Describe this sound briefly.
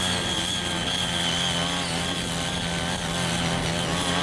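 Small engine of a mini foldable cultivator running steadily under load, its rotary tines deep-tilling soil, the note wavering slightly as the load varies.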